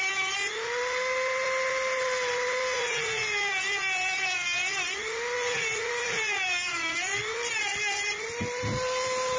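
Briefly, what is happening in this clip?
Hand-held rotary tool running at high speed, grinding and shaping a coconut shell. Its whine sags in pitch each time the bit bites into the shell and climbs back when the load comes off, with grinding rasp throughout.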